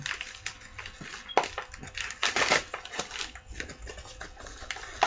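A yellow mailer envelope being opened by hand, with irregular crinkling, rustling and sharp crackles of the packaging. The loudest crackles come around the middle and again about five seconds in.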